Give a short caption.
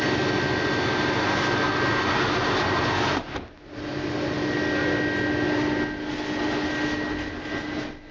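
Tatra KT4 tram running, a steady drone with a constant high whine heard from inside the car.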